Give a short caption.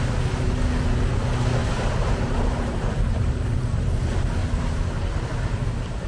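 Sea waves washing and splashing against the foot of a concrete seawall, under a steady rumble of wind buffeting the microphone.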